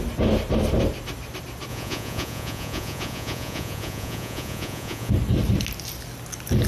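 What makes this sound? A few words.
dog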